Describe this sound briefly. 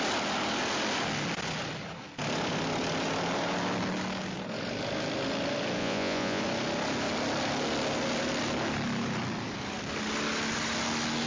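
Racing riding lawnmower engines running loud, their pitch rising and falling as they rev.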